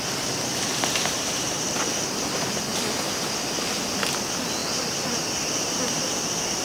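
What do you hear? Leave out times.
Steady high-pitched drone of a rainforest insect chorus, with a few brief scuffs or rustles.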